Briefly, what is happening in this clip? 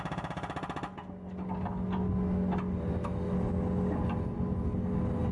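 Hydraulic breaker hammer on a Case SV300 skid steer pounding into asphalt in a rapid, continuous stream of blows.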